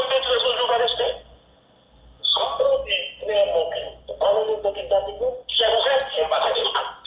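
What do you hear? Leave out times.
Speech only: one voice talking in phrases with short pauses, thin and narrow-sounding as if heard over a telephone line.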